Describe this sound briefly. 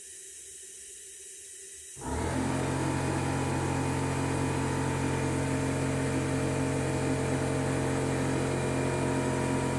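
A steady suction hiss as old gear oil is drawn out of the differential housing.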